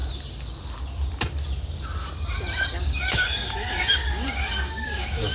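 A hoe chopping into dry garden soil, two sharp strikes about two seconds apart, with birds chirping in the background.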